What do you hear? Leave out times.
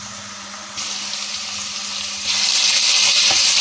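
Food frying in hot oil in a metal wok while being stirred with a spatula.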